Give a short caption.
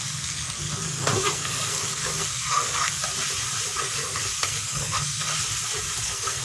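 Ground spice paste sizzling in hot oil in a frying pan as a metal spatula stirs and scrapes it around.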